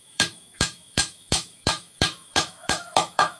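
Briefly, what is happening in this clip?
Hammer striking a thin wooden strip resting on a wooden block.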